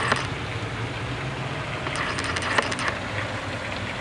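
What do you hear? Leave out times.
Pepper plant leaves rustling and crinkling against a handheld camera in three short spells.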